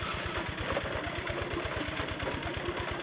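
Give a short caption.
Engine running steadily, driving rotating drum mills that tumble and grind gold ore with rock, with a few sharp knocks scattered through it.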